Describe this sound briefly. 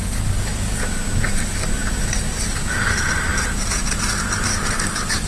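Scissors cutting paper in a series of short cuts, with small clicks and taps in between.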